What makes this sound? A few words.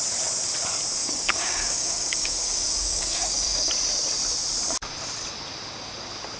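insects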